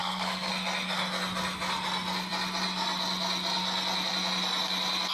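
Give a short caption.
Lionel HO Polar Express model steam locomotive running on the track, its tender speaker giving a steady steam-engine running sound over a constant low hum.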